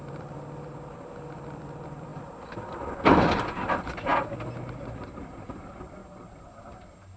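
Steady road and engine noise from a car driving on a highway, broken about two and a half seconds in by a sudden loud burst of noise and two shorter ones within the next second, during a near-miss with a car cutting across toward an exit; afterwards the noise fades down.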